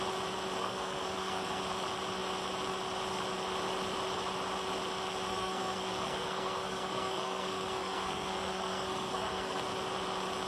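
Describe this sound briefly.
Brushless outrunner motor and 8-inch propeller of a Bixler 1.1 foam RC plane in flight: a steady motor-and-prop drone over rushing airflow.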